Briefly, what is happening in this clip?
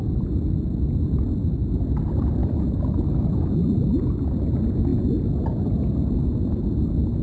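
Deep underwater ambience: a steady low rumble of water, with soft gurgling and bubbling swells that come and go.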